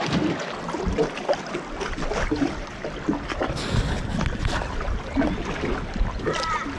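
Small waves lapping against an aluminium boat's hull, with scattered knocks and low thumps from inside the boat. A bird calls briefly near the end.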